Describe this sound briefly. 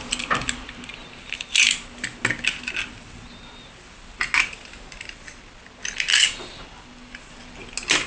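Small plastic dolls and their stiff clip-on plastic dresses handled on a table: scattered light taps and clicks.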